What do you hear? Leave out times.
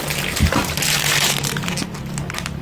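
Clear plastic bags crinkling and rustling as bagged toys are handled and taken out of a cardboard box, in irregular bursts with a couple of sharp knocks.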